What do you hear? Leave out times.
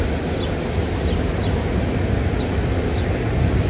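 Steady low rushing of the flowing river, with faint short high chirps now and then.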